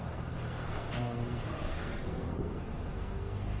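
A car driving past close by on a cobbled street, its engine running as a steady low hum.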